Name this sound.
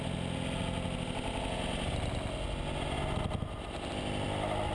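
scooter engine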